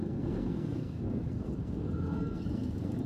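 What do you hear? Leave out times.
Motorcycle engines running at low speed as a group rolls off together, a steady low rumble heard through a helmet-mounted microphone, with muffled talk over it.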